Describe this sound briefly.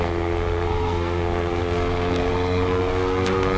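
Yamaha MX King single-cylinder four-stroke engine, bored up to 170 cc, running hard under full throttle, its note climbing slowly.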